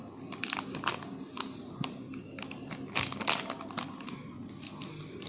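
Plastic instant-ramen seasoning sachet crinkling in the hand as its powder is shaken out, with many small scattered crackles and clicks.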